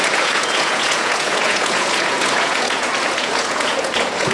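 An audience applauding: many hands clapping together without a break.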